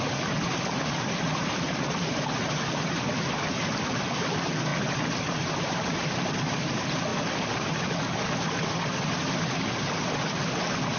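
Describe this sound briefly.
Steady flow of running stream water.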